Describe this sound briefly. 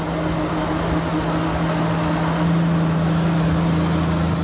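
Heavy truck's diesel engine running loud and close. Its engine note holds steady.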